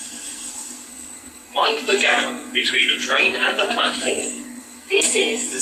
Soundscapes > Urban
Recording from inside the train arriving at Mansion House station on District Line. doors opening and standard announcement including the iconic "Mind the Gap", the name of the station, the line and the next station. Recorded on an A02 Samsung phone ; May 9, 2025 ; 10:14
Ambiant, announcement, Field-recording, London-underground